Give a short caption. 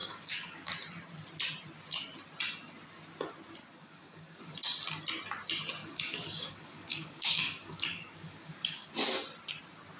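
Chewing and mouth smacking of someone eating chicken curry and rice by hand: irregular sharp wet clicks and smacks, sometimes several in quick succession.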